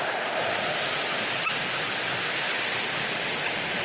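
Steady rushing noise of surf along an ocean beach, with one brief high chirp about one and a half seconds in.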